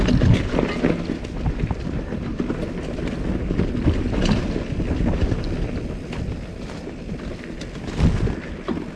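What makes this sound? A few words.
mountain bike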